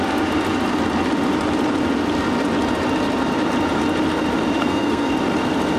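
ELF Systems Pellet Mill 772 running steadily while pressing wild artichoke biomass into pellets: a constant, loud machine drone with a steady hum running through it.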